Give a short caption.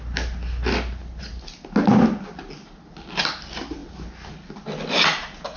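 Small folding knife slitting the seal of a cardboard box.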